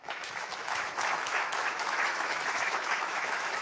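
Audience applauding: many hands clapping together, starting a moment in and keeping on steadily.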